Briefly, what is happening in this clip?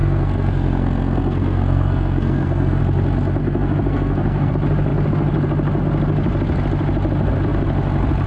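Landini Trekker 85 crawler tractor's Perkins diesel engine running steadily while pulling a field roller, its pitch shifting slightly a couple of times.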